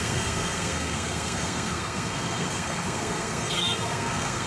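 Steady roadside traffic noise, with a brief high-pitched tone about four seconds in.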